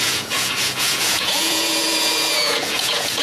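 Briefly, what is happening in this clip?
Cordless drill driving a wood screw into a wooden board.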